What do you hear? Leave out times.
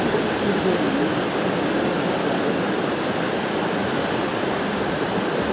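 Steam locomotive.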